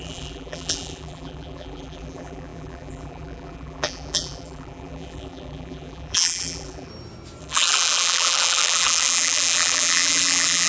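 A few light metallic clicks as a steel garden-shear blade is handled. About seven and a half seconds in, an angle grinder starts abruptly, cutting into the steel blade clamped in a vise with a loud, steady grinding.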